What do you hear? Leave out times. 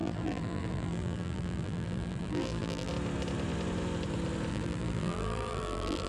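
Dirt bike engines revving hard, their pitch rising and falling over and over as the bikes accelerate and back off, with two engine notes crossing each other at times.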